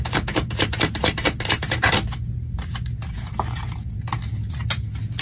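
Tarot cards being shuffled by hand: a quick run of crisp card clicks for about two seconds, then slower, scattered clicks. A faint steady low hum runs underneath.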